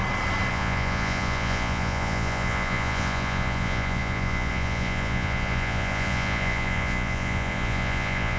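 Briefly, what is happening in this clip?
Case IH 7230 Axial-Flow combine harvesting soybeans, its diesel engine and threshing machinery running steadily under load: a constant low drone with a thin, steady high whine through it.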